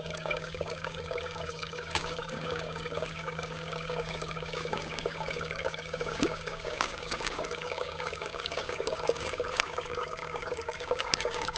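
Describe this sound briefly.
Water running and trickling steadily, with scattered small clicks and taps from a knife cutting a fish on rock.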